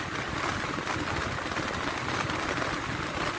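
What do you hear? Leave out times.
Steady rushing noise of a vehicle on the move, with no clear engine note standing out.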